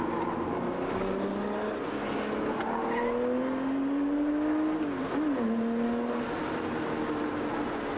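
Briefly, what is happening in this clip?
A car engine heard from inside the cabin on a track lap, pulling hard with its pitch climbing through long accelerations.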